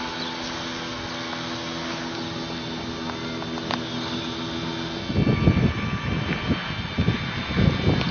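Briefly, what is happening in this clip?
Giant-scale electric RC biplane flying past.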